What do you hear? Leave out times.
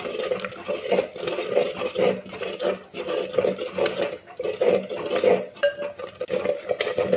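Steel spoon stirring a thick yogurt-and-coconut curry in an unglazed clay pot: a continuous run of rapid scraping and clinking strokes against the pot's wall, over a steady hum.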